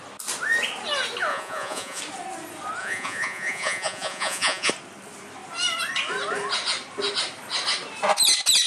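Rose-ringed parakeets chattering and squawking, a quick run of rising and falling whistled calls, with a louder burst of sharp, harsh calls near the end.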